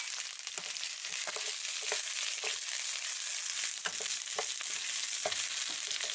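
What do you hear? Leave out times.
Sliced onions sizzling in hot oil in a frying pan on high heat, with a wooden spatula scraping and knocking against the pan as they are stirred.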